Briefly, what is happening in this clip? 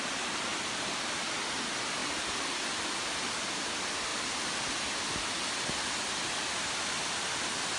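Waterfall rushing: a steady hiss of falling water that grows gradually louder.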